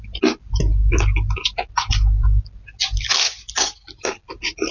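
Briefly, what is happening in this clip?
Close-miked eating: crisp white crackers being bitten and crunched, mixed with chewing of fried flat rice noodles, in irregular short crunches.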